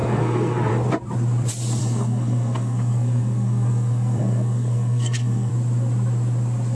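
Heavy drilling-rig machinery running with a steady low drone, with a few sharp knocks over it. The sound dips briefly about a second in.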